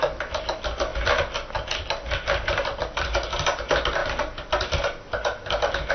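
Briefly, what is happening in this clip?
Computer keyboard typing.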